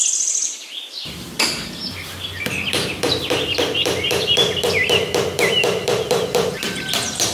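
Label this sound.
knocking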